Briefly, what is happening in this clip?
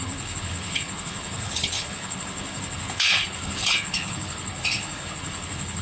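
A metal spoon clinking and scraping against an embossed metal platter while dough is scooped out: a scattered string of about eight light ringing clinks.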